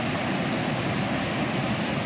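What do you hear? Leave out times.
Small waterfall cascading over rocks: a steady, even rush of white water.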